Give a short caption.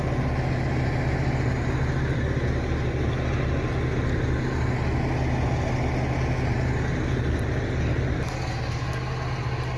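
Garbage truck's diesel engine idling steadily, a low even hum.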